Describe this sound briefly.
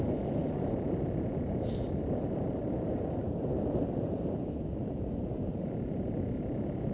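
Wind rushing over the camera's microphone in paraglider flight: a steady low rumble of buffeting airflow.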